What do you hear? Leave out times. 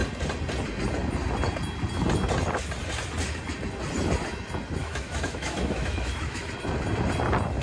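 Freight train's empty grain hopper cars rolling past, wheels clacking over the rail joints with a steady rumble and scattered knocks.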